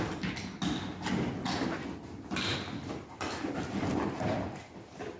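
Handling noises from school bags being opened and papers pulled out: a string of short, irregular rustles and scuffs.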